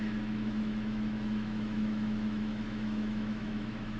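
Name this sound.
machine hum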